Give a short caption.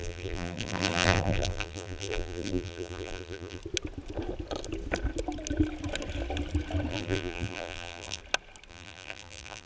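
Underwater sound of a diver's surroundings.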